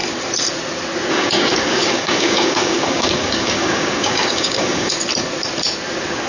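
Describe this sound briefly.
Small, irregular metallic clicks and scrapes of a hook pick working the pin stacks of a Dom IX-6 KG euro profile cylinder held under tension by a tension wrench.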